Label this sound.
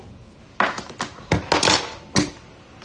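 tabletop knocks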